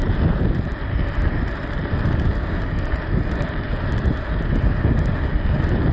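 Wind buffeting the microphone of a handlebar-mounted camera on a moving bicycle, a steady low rumbling noise with no breaks, mixed with the rumble of the tyres on asphalt.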